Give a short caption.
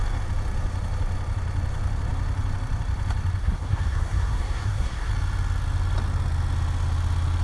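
A BMW F750GS motorcycle's parallel-twin engine running at town speed under the rider, with a haze of wind noise.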